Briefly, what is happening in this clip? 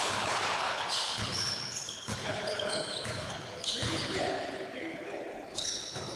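Indoor basketball game: players' voices calling out across the court over a bouncing basketball and short sharp knocks of play, in a reverberant gym hall.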